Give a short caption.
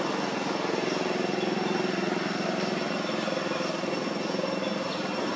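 Steady outdoor background noise: a continuous rushing hum with thin, steady high-pitched tones running through it.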